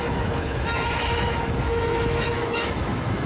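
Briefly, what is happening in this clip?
Truck engine running under load as the hydraulic hoist tips the dump box of straw bales, with a whining tone that comes and goes over the rumble.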